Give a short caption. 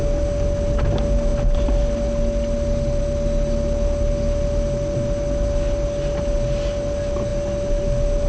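Car driving noise heard from inside the cabin: a low engine and road rumble that swells and fades, under a steady high-pitched tone.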